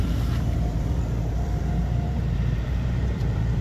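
A steady low engine rumble that runs without a break.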